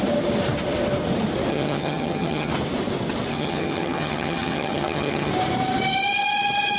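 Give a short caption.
Narrow-gauge steam train heard from the carriage: steady rolling and rattling of the wheels on the rails.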